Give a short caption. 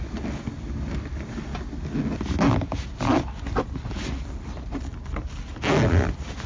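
Fabric rustling and swishing as a sofa cover is pulled over the seat and tucked into the crevice.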